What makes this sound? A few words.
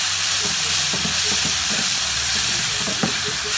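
frying food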